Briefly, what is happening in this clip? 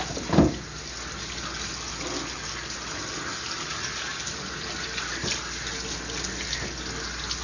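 Water spraying steadily from a hose nozzle onto a dog's wet coat and splashing into the tub. A few sharp knocks break in.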